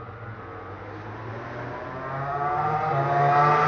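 MotoGP racing motorcycle approaching at speed: its engine note climbs in pitch and grows steadily louder, loudest near the end as the bike reaches the grandstand.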